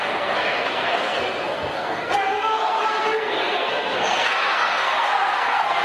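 Basketball bouncing on a hardwood gym floor over the steady chatter of a crowd in the stands, with a sharp, louder bang a little over two seconds in.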